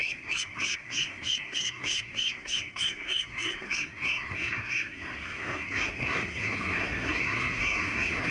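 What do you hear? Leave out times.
A flock of Pekin ducks quacking together in a steady din.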